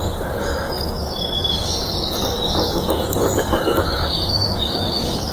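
Acrylic powder being stirred with a small tool in a small glass jar: faint scratching of the tool in the powder and against the glass, with one sharp click near the end.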